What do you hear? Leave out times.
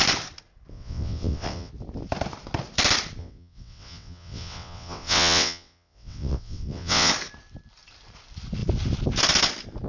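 Pistol-caliber submachine gun or carbine fired in about fifteen short rapid bursts.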